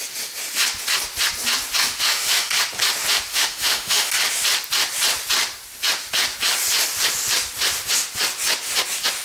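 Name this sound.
brush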